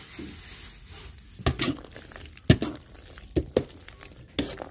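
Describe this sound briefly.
A spoon stirring mayonnaise-coated macaroni in a mixing bowl.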